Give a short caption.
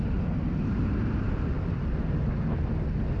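A vehicle's engine running with a steady drone and road noise, picked up by a camera mounted on the moving vehicle, with some wind on the microphone.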